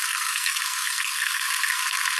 Al Quoz - Dubai - United Arab Emirates - Streaming Tap
Recording of a tap streaming water into a bucket in a small section of greenery.
Recorded using a Zoom H4.
"Tracing The Chora" was a sound walk around the industrial zone of mid-Dubai.
Tracing The Chora
16 January 2016